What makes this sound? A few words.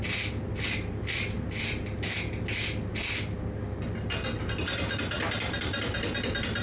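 whisk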